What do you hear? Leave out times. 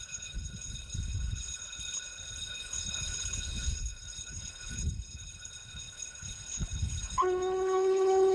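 Steam locomotive approaching at the head of a passenger train, its exhaust heard as low, uneven chuffing beats.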